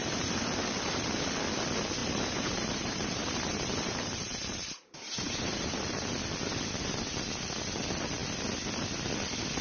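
Stovetop aluminium pressure cooker whistling: steam jets out under the lifted weight valve in a steady, loud hiss. This is one of the whistles counted to time the cooking of rice and dal. The sound cuts out briefly about four and a half seconds in.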